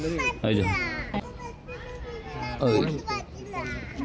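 Children's voices calling and shouting, several short high calls that slide up and down in pitch.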